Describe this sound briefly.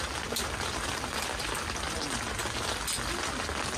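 Rain falling on a tent, a faint steady patter with a few sharper ticks of single drops scattered through it.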